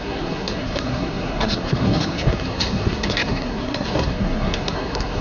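Light clicks and rustles of wire bundles and small plastic connectors being handled and fed through a housing wall panel, densest in the middle, over a steady faint hum.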